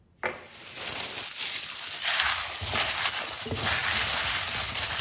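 Clear plastic food-prep glove rustling and small potatoes tumbling and knocking in a glass bowl as they are tossed by hand with spices. It starts suddenly about half a second in and then runs steadily.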